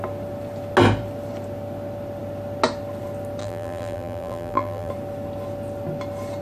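A serving utensil knocks and scrapes against a stainless steel saucepan while food is served onto plates: one loud ringing clank about a second in, then lighter clinks near three and five seconds. A faint steady appliance hum runs underneath.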